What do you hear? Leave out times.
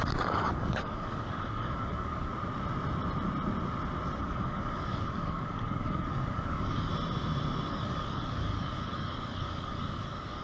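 Bicycle rolling along a paved road, heard from the handlebars: steady tyre and drivetrain noise.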